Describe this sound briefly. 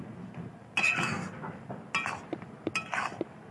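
A long steel spatula scraping and clinking against the sides of a steel karai as a thick, sticky jujube pickle is stirred. About a dozen irregular metallic clinks and scrapes.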